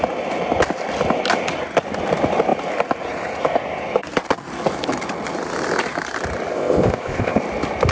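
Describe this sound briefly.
Skateboard wheels rolling on smooth concrete, with many sharp clacks of the board hitting the ground on pops and landings.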